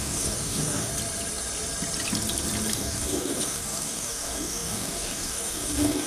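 Kitchen tap running steadily into a stainless steel sink, the stream splashing over glass beer bottles held under it.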